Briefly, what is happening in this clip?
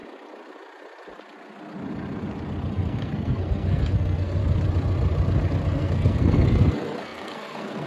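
John Deere 310K backhoe loader's diesel engine idling steadily.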